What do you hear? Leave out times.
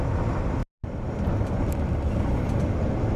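Volvo B450R double-deck coach underway: steady engine and road noise heavy in the low end.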